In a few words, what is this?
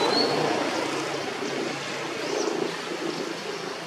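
engine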